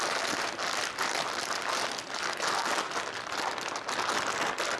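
Plastic zip-top bag crinkling and rustling as it is kneaded by hand, a pork roast and liquid marinade sealed inside.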